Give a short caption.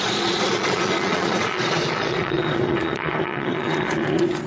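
Angle grinder with a flap disc grinding the head of a steel M6 bolt that spins in a lathe chuck, rounding the bolt head into a dome. The lathe and grinder run throughout.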